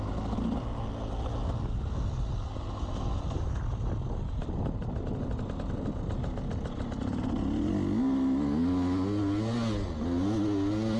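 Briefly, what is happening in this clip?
Off-road motorcycle engine under way, revving up and backing off over and over, its pitch climbing and dropping with throttle and gear changes.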